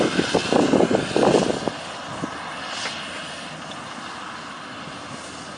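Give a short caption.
Maxxi Bimo rice combine harvester running steadily as it cuts rice.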